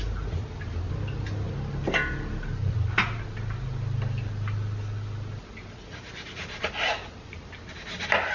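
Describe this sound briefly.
Kitchen prep.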